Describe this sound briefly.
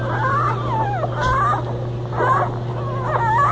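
Six-day-old Portuguese Water Dog puppies squeaking and whining in many short, overlapping cries that rise and fall in pitch as they jostle against their mother to nurse.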